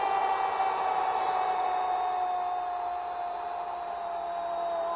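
A Brazilian TV football commentator's long drawn-out goal cry, 'Gooool', held as one unbroken note that sags slightly in pitch before breaking off near the end, over stadium crowd noise.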